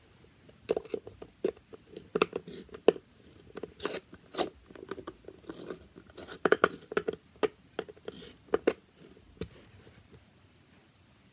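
Irregular clicks and short scrapes of a stainless steel sink drain being handled against a clear plastic box and its centre screw being turned with a screwdriver. They start about half a second in and die away near the end.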